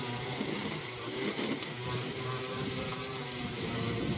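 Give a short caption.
Chicago Electric angle grinder with a 60-grit flap disc grinding body filler and paint off a car's steel roof, a steady loud grinding whine.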